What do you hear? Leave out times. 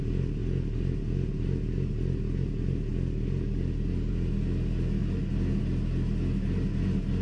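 Suzuki GSX-R600 K7's inline-four engine idling steadily, just started after an oil and filter change so the fresh oil circulates.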